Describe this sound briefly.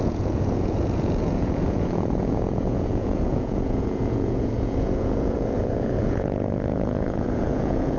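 Indian motorcycle's V-twin engine running at speed on a winding road, heard from the rider's seat with wind noise over the microphone.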